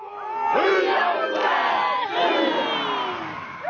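A large group of voices shouting and calling out together, as in a haka performed by the mourners. It swells over the first second, stays loud, and eases off near the end.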